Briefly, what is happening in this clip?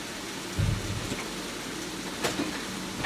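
Watery sweet and sour sauce simmering in a nonstick pan: a steady hiss broken by a few sharp little ticks.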